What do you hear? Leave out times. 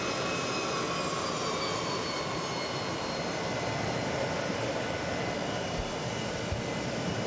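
Pratt & Whitney JT8D turbofan engines of the prototype Boeing 737-100 running, heard as a steady loud noise inside the cockpit.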